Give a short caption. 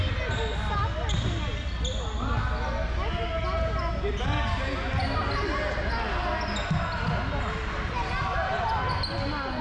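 Youth basketball game in a gym: a basketball bouncing on the hardwood court, sneakers squeaking, and indistinct voices of players and onlookers carrying through the echoing hall.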